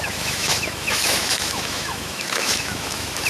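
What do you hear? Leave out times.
Footsteps crunching through dry grass and leaf litter, a few slow, irregular steps, with faint bird chirps scattered around them.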